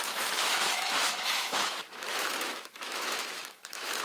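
Therm-a-Rest Uberlite inflatable sleeping pad of thin 15-denier nylon crinkling and rustling as it is pressed and shifted on. The sound comes in several uneven swells and is loudest in the first two seconds.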